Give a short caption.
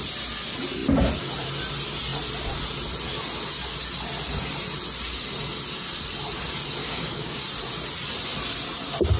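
Steady hiss of a kitchen tap running into the sink.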